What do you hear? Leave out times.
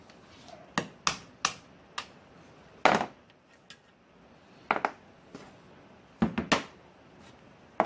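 Hammer and punch driving out the pin that holds the plastic tilting block on a cast aluminium clamp in a bench vise: sharp taps and knocks at irregular intervals, some in quick runs of two or three.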